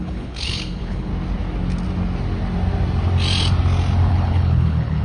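Outdoor street ambience: a steady low traffic hum that swells from about two and a half seconds in, with two short high bird chirps, about half a second in and about three and a half seconds in.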